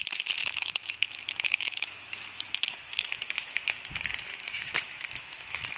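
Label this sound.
plastic wrapper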